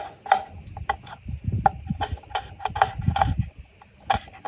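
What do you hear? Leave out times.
Kitchen knife chopping garlic cloves on a wooden cutting board: runs of quick knife strikes on the wood, each a short ringing knock.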